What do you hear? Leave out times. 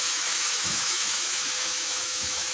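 Minced chicken with yogurt sizzling in a non-stick frying pan: a steady frying hiss.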